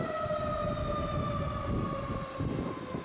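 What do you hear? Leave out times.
Federal Q2B mechanical siren on a fire engine winding down, its single wail falling slowly and steadily in pitch as the rotor coasts, over low traffic rumble.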